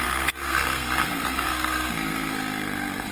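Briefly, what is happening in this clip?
ATV engine running hard, its pitch rising and falling repeatedly as the throttle is worked through the ride.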